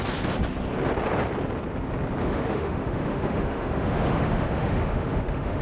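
Wind buffeting the microphone of a moving motorcycle at road speed, with the bike's engine running steadily underneath as a faint drone.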